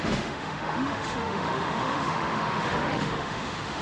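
Steady road and wind noise of a moving motorhome heard through an open side window, with a brief low thump about a third of a second in.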